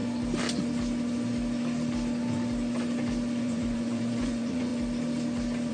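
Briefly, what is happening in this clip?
A pump motor humming steadily.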